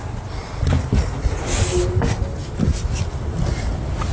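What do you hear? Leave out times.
Shoes and hands scuffing and knocking on a weathered wooden plank as a person climbs along it, with a few sharp knocks over a low handling rumble.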